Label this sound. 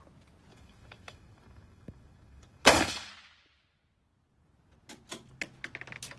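rifle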